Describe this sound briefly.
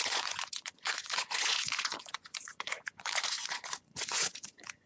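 Foil wrapper of a trading-card booster pack being torn open and crinkled by hand.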